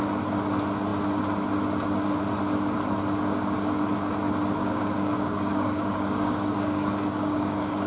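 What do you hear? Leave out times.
Blomberg WNF9448 washing machine spinning its drum of bedding at a low 300 rpm in the first part of its final spin: a steady motor hum that holds one pitch.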